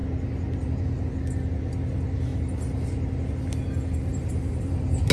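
Steady low motor hum. Near the end, a few sharp metallic clinks of a fork tapping against a cast-iron Dutch oven.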